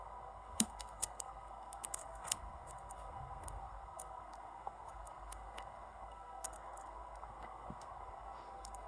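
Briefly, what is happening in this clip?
Lock pick and tension wrench working the pin tumblers of a brass Yale lock cylinder: scattered small metallic clicks, a few louder than the rest, as the pins are lifted and set one at a time. A faint steady hum lies under them.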